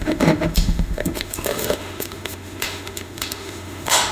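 Fingernails picking and scratching at the seal of a hard plastic container, with scattered small plastic clicks and one sharp, loud click about three and a half seconds in.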